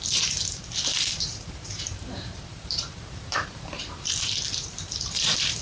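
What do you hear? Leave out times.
Fingers mashing and mixing soft, starchy rice with mashed potato on a metal plate.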